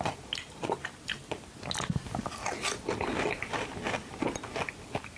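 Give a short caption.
Close-miked eating sounds: biting and chewing, with many sharp mouth clicks and short crunchy bursts.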